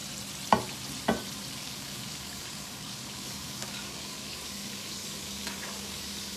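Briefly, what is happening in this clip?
Chicken frying in a pan of hot oil, a steady sizzle.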